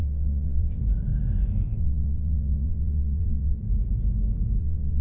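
Steady low rumble of an RV on the road, engine and road noise heard from inside the cab.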